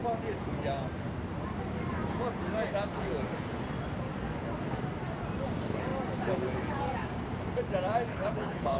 Changshou St., Sanchong Dist., New Taipei City - In the market
in the traditional market
Sony Hi-MD MZ-RH1 +Sony ECM-MS907